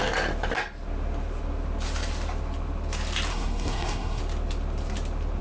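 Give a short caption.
Plastic parts of a turtle basking platform clicking and knocking together as they are handled.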